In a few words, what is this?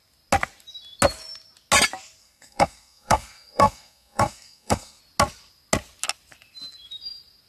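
chopping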